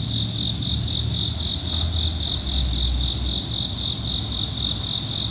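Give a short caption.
Steady chorus of insects singing a high pulsing trill.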